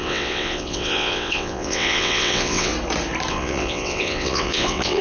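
Ketchup being squeezed from a plastic squeeze bottle into a pot of stew base: faint wet squelching and dripping, with a couple of small clicks about one and a half seconds in, over a low steady hum.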